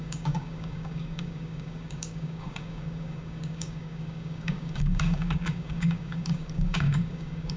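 Computer keyboard keys clicking in scattered taps over a steady low hum; the taps come thicker and louder from about five seconds in.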